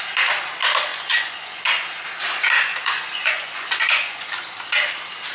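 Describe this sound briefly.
Hand ratchet wrench clicking in quick runs, over and over, as a bolt is worked on a Ford flathead V8 engine block, with light metal clinks of the tool.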